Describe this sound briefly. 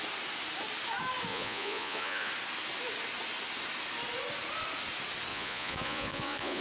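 Indistinct voices of people talking now and then over a steady hiss of background noise.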